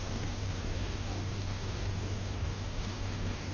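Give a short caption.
Sliced onions and green chillies sizzling steadily as they sauté in hot oil in an aluminium pot.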